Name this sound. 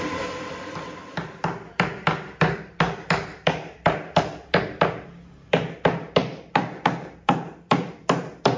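hammer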